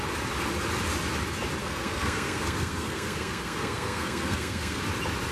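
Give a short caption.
Freight train of tank cars rolling past close by: a steady rumble of steel wheels on rail, with a few brief sharp clicks from the wheels.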